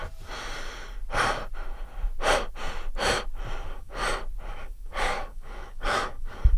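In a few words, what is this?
breathing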